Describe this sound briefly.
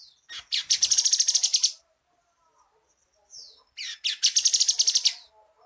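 Grey-headed canary-flycatcher singing.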